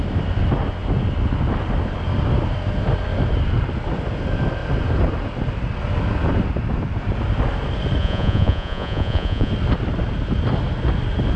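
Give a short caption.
Steady wind rushing over the microphone while riding a Honda PCX scooter at road speed, with the scooter's engine running beneath it.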